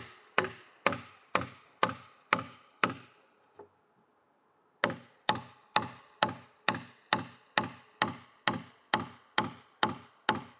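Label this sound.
hammer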